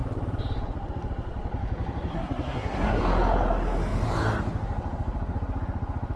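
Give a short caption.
Royal Enfield Himalayan 411's single-cylinder engine running steadily while the bike is ridden on the road.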